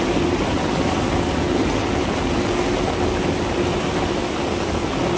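Heavy rain pouring onto a tiled rooftop terrace, a steady, dense rush of falling and running water.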